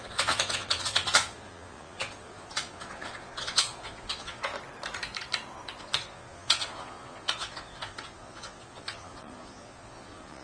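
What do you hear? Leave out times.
Typing on a computer keyboard.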